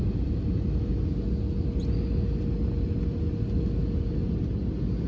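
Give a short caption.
Airbus A320neo airliner's cabin noise on descent towards landing, heard from a window seat by the wing: a steady low rumble of airflow and engines with a constant mid-pitched hum.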